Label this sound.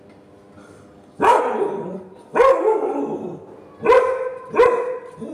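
treepie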